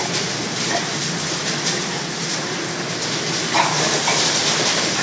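Steady noise of hog barn ventilation fans, with a few short pig squeals: two near the start and two more about four seconds in.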